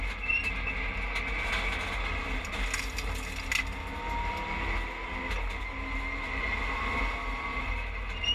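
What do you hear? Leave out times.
Rally car driven hard, heard from inside the stripped, caged cabin: a loud, steady engine and road rumble with a high whine over it.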